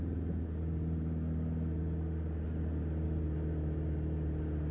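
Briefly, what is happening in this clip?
Dodge Neon SRT-4's turbocharged four-cylinder engine heard from inside the cabin as the car is driven. The revs climb as it pulls away and shifts.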